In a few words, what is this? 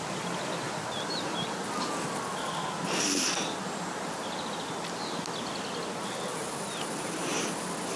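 sniff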